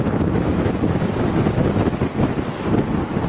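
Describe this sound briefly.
A steady low hum.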